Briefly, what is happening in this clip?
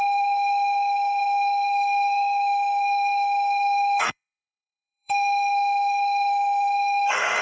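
ZX Spectrum 48K tape loading signal, emulated.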